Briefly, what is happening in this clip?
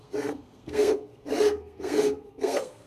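Lathe cutting tool scraping a firing-ring groove into a cast iron Mack E9 V8 exhaust manifold as the chuck is turned slowly by hand, in the last cuts to final depth.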